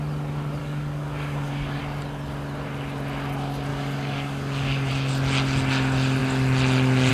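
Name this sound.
propeller plane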